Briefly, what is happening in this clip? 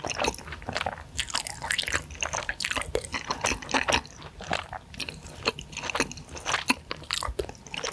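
Close-miked eating of spicy flat rice noodles (seblak kwetiau).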